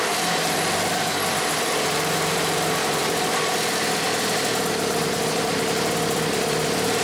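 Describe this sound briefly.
Antique two-stroke engine running on a modern carburetor, its speed dipping briefly and picking up again several times.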